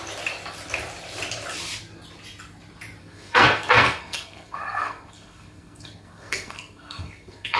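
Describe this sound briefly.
Metal spoons stirring and scraping in bowls of garri soaked in water and clinking on ceramic plates at a meal, in scattered short clicks.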